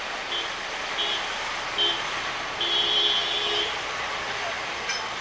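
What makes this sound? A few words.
vehicle horn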